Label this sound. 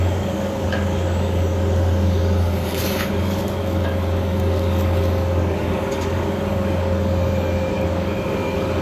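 skid steer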